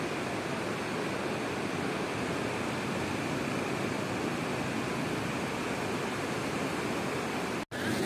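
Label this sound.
river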